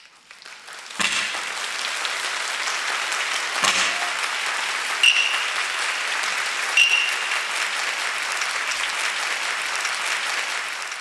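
Theatre audience applauding steadily. Two sharp knocks come through it about a second in and near four seconds, and two brief high-pitched calls rise above it later, before the applause fades at the very end.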